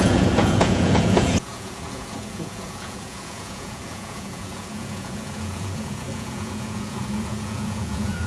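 Miniature-railway carriages clattering past over rail joints, cut off suddenly about one and a half seconds in. Then a much quieter steady hiss with a faint low hum from a steam locomotive standing on a turntable, slowly growing louder.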